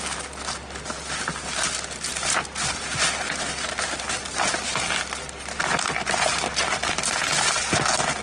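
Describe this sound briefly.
Kraft paper mailing envelope being handled: paper rustling and crinkling with scattered small taps and clicks as it is smoothed, opened and its flap worked.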